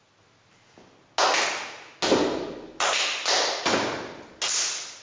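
A run of about eight loud, sharp percussive hits, each ringing out before the next, spaced roughly every half to three-quarters of a second and starting about one and a half seconds in.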